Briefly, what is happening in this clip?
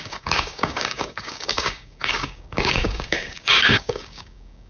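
Glittery slime being peeled out of a plastic mould and pulled apart by hand, making sticky crackling and tearing sounds.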